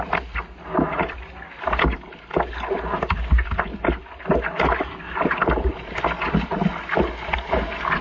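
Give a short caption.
Small river ripples lapping and splashing against a stand-up paddleboard's hull, with irregular sharp slaps and knocks and a steady low rumble of wind on the microphone.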